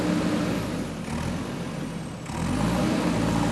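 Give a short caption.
JCB 3DX backhoe loader's diesel engine running steadily while the machine works with a loaded front bucket.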